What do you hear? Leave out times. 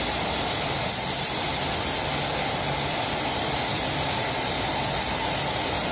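Large condensed-milk packaging machine running: a steady loud mechanical hum.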